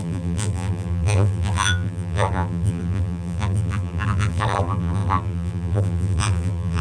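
Small containers, jars and steel utensils being handled and set down on a kitchen shelf: irregular light clicks and clinks, over a steady low hum.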